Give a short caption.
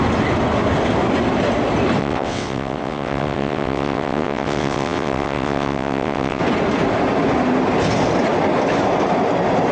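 Track maintenance train, a yellow motor car with rail-carrying cars, moving slowly through the station with its engine running and its wheels clacking over the rail joints.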